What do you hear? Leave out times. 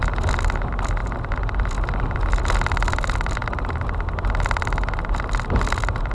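A car driving on an unpaved gravel road, heard from inside the cabin: a steady low road rumble with frequent short clicks and ticks from the stones under the tyres.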